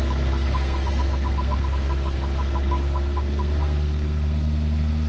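Dynon angle-of-attack audio warning beeping in a pilot's headset over the steady drone of a Van's RV-7's engine. Short beeps at one pitch repeat faster and slower as the angle of attack changes in slow flight, near the stall, then stop about three and a half seconds in as the engine note shifts.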